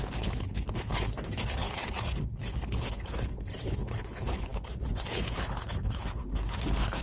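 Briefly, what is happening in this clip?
Plastic poly mailer bag being ripped open and crinkled by hand: a dense, continuous run of crackles and rustles over a steady low rumble.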